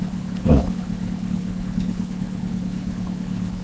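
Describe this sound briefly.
A steady low motor hum.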